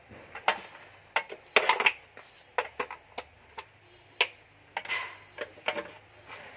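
Irregular light clicks and knocks as hands work the knobs, plastic handle and metal casing of an Akari APT-WM-300 inverter welding machine, followed near the end by a longer rustle as it is shifted on cardboard.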